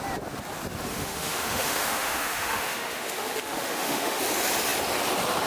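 Sea surf churning and washing through the shallows at the water's edge: a loud rushing wash that swells about a second in, with wind buffeting the microphone.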